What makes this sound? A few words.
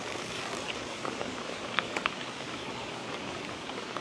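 bike tyres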